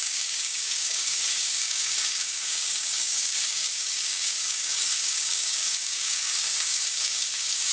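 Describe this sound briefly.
Beef burger patties sizzling steadily in their fat in a square frying pan as they are turned over with a slotted spatula.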